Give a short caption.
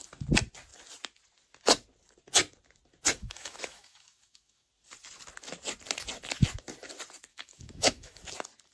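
Glossy slime being squished, stretched and folded by hand, giving sticky clicks and crackly pops in uneven bursts with short pauses between them.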